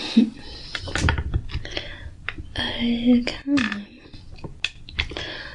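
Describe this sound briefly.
A woman whispering in soft, broken phrases, with a few faint clicks among them.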